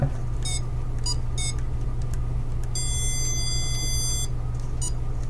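HP 42S calculator's beeper giving a few short high beeps as its keys are pressed in the keyboard self-test, with one longer tone of about a second and a half midway. A steady low hum runs underneath.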